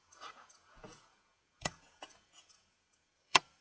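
Three sharp clicks, a clear one about two seconds in, a weaker one just after and the loudest near the end, with faint soft rustling and a dull knock in the first second.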